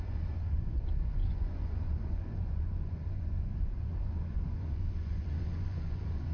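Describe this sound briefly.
BMW E36 under way, heard from inside the cabin.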